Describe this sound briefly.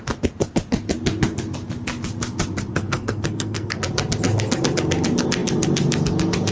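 Hands tapping rapidly and evenly on a person's scalp and hair in a percussive head massage, a quick steady train of soft taps.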